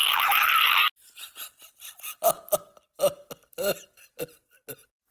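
A person's voice: a loud, harsh, noisy blast that cuts off sharply about half a second in, then a run of about eight short, clipped vocal bursts over the next few seconds.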